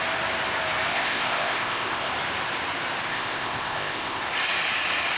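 Steam special train behind DB class 41 locomotive 41 096 rolling slowly through a station, heard from an open carriage window: steady running and wind noise, with a faint thin tone that fades out about a second in. About four seconds in, a louder hiss sets in suddenly.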